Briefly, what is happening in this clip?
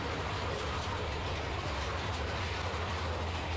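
Big Thunder Mountain Railroad's mine-train roller coaster cars running along the track, a steady, loud, deep rumble as heard from a seat on the train.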